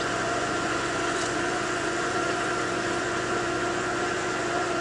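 Steady hum of an idling car engine, unchanging throughout.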